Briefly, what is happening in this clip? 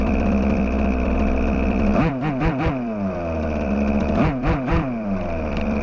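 Small two-stroke gas engine of a 1/5-scale RC car running hard at a steady high speed.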